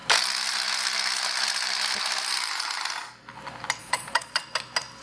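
Electric immersion blender with a whisk attachment whipping buttercream filling in a glass measuring jug: a steady motor whir for about three seconds that then stops, followed by a run of light clicks and taps.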